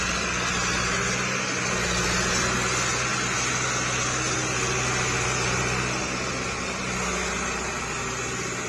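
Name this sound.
truck engine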